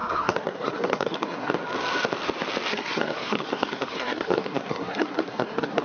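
Fireworks display: a dense, continuous volley of bangs and crackles from aerial shells and rising comets going off.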